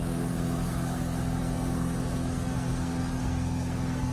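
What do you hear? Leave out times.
Single-engine light aircraft's piston engine and propeller droning steadily, heard from inside the cockpit during the climb after takeoff.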